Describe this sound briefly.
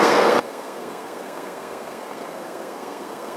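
Railway sounds in short clips cut together.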